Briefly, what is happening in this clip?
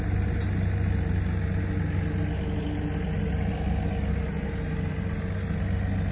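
Diesel engine of a D60 crawler bulldozer running steadily.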